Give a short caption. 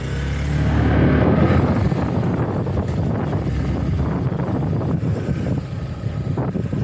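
Motorcycle riding at low street speed: the bike's engine running steadily.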